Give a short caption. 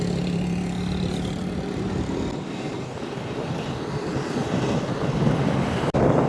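Motorcycle running along a road, its engine hum mixed with wind rushing over the microphone.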